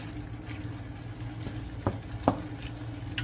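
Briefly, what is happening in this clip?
Wooden spatula stirring ground pork and onion as it fries in a non-stick pan, with several sharp knocks of the spatula against the pan.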